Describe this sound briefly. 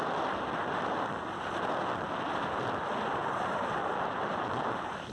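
Motorboat under way, heard mostly as loud, steady wind buffeting the microphone, mixed with water rushing along the hull.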